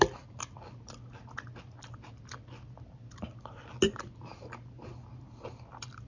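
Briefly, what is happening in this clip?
A person chewing a mouthful of salad close to the microphone, with crisp crunches throughout.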